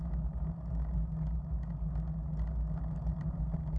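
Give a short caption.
Steady low rumble of wind buffeting and road vibration on a bicycle-mounted camera's microphone while riding.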